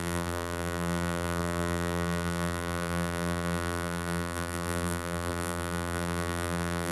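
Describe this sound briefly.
Kärcher G 2200 gas pressure washer's small four-stroke OHV engine running steadily, with the hiss of the high-pressure water jet from the spray wand.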